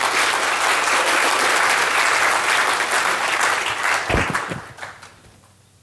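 Audience applauding: a burst of clapping that starts at once, holds for about four seconds and dies away about five seconds in, with a single low bump near its end.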